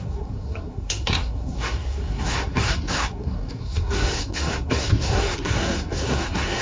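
Bristle paintbrush scrubbing and dabbing acrylic paint onto a stretched canvas, a series of short, irregular scratchy strokes while white snow is laid in.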